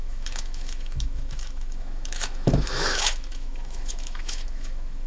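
Foil wrapper of a Bowman Chrome baseball card pack crinkling, then torn open with one loud rip a little under three seconds in. More crinkling follows as the cards are slid out of the pack.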